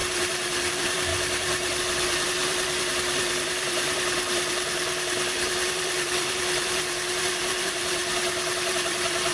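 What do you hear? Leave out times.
Power drill running steadily, its bit grinding into the side of a glass bottle.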